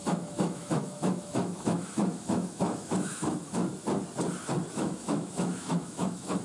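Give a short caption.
GWR 'Hall' class 4-6-0 steam locomotive working a passenger train under steam.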